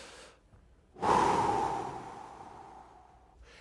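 A man's deliberate deep breath: a faint inhale, then, a little over a second in, a long exhale through the mouth that starts strong and fades away over about two seconds. It is a calming breath to let the tension out before a tee shot.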